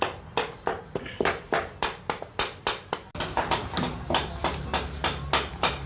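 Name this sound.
knife chopping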